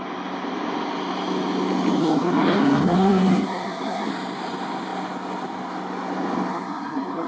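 Small tugboat's engine running steadily as it tows a barge, with a louder rushing swell that builds from about one and a half seconds in and cuts off abruptly near the middle.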